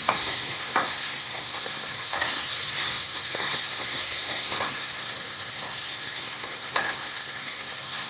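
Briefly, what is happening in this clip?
Sliced okra sizzling as it fries in a metal kadai, stirred with a wooden spoon that scrapes and now and then knocks against the pan.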